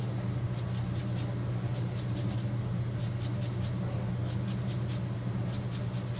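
Lime rind scraped over a fine rasp zester, a run of quick, repeated scratching strokes. A steady low hum lies underneath.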